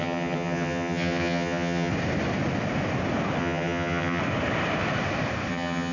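Sea surf breaking and washing up a sandy beach, a steady rushing that swells and then eases off near the end.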